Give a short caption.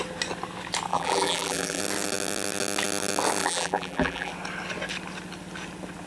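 Close-miked chewing and biting of fried potatoes, with wet mouth clicks and smacks and scattered sharp clicks.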